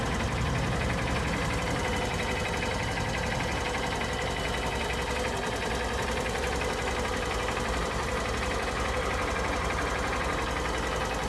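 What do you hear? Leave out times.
Honda CB125F's air-cooled 125 cc single-cylinder four-stroke engine idling steadily.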